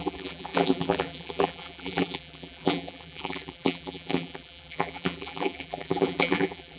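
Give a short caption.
Close handling noise.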